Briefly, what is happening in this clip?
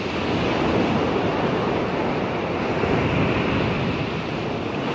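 Ocean surf: waves washing in.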